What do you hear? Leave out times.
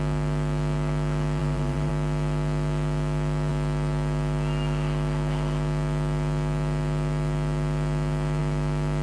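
Steady electrical mains hum, a low even buzz with no change in level.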